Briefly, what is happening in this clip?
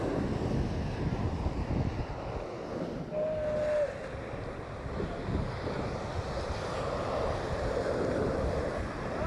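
Sea surf breaking and churning against rocks, with wind buffeting the microphone.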